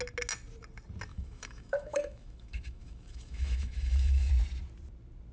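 A grey CPVC plastic piece sliding into a tilted graduated cylinder of water. A few light clicks against the cylinder wall with a short ring, then a sharper double clink about one and a half seconds in as the piece strikes the cylinder. Around three and a half seconds in there is about a second of water splashing and sloshing as the cylinder is stood upright.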